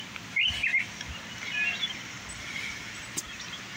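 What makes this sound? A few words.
bird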